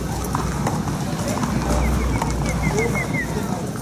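Thoroughbred racehorse's hooves clip-clopping as it is led at a walk, with background voices. A run of short high chirps comes about halfway through.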